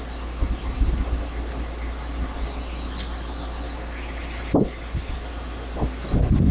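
A cat's fur brushing and bumping against the microphone over a steady low rumble. There is one sharp knock about four and a half seconds in and a run of soft thumps near the end.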